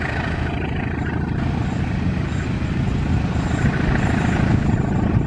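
Diesel-electric locomotive of a passenger train running as it approaches on curved track, a steady low engine rumble growing slowly louder.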